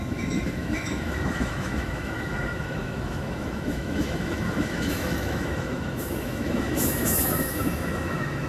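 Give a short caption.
Metra commuter train passing.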